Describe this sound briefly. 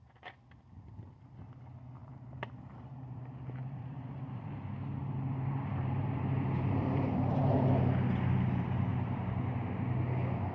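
A motor vehicle driving past unseen.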